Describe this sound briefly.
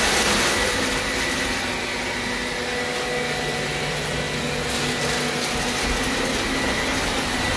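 Roborock S5 robot vacuum running in spot-clean mode: a steady motor and suction hum with a thin high whine.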